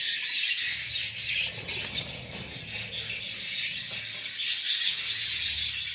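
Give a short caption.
A flock of budgerigars chattering and chirping continuously, a dense, high-pitched warbling chatter of many birds at once.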